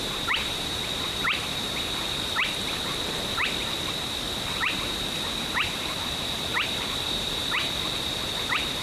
Penijõe River, Matsalu, Estonia. Nightbirds.
On the river with boat. Spotted crakes, Savis warbler, bats.